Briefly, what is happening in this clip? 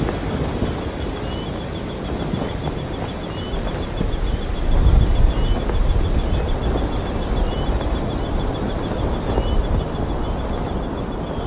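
Outdoor nature ambience.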